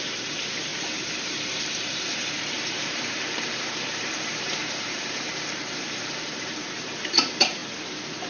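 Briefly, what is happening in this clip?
Ground meat with mushrooms and onions sizzling steadily in a frying pan.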